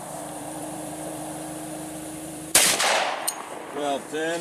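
A single pistol shot from a 10mm Glock Model 40 firing a 180-grain Hornady XTP round, a sharp crack about three seconds in with a short fading echo.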